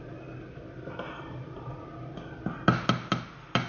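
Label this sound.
spatula on pot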